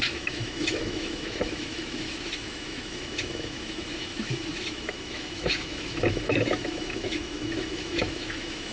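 Outboard motor humming steadily while water slaps and gurgles against the aluminium boat hull, with scattered knocks and clicks. The loudest is a short cluster of knocks about six and a half seconds in.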